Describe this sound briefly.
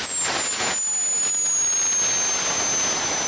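200-pound-thrust jet engine with a centrifugal compressor running: a steady loud roar with a high-pitched compressor whine.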